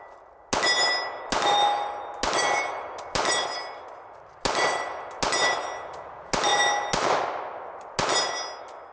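Taran Tactical Innovations Sand Viper compensated pistol fired nine times at an even pace, about one shot a second. After each shot comes the clang of a steel target being hit and ringing out.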